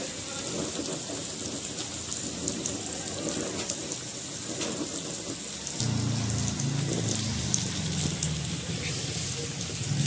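Fish frying on an iron griddle over a wood fire: a steady crackling sizzle with fine pops. A louder low rumble from the fire joins about six seconds in.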